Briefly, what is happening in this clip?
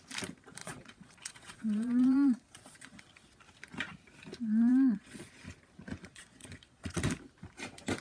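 Powder puff rubbing and patting on a pressed-powder compact and on the face.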